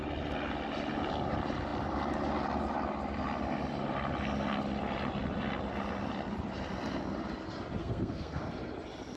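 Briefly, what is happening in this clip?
A steady engine drone from an aircraft, over a rushing noise.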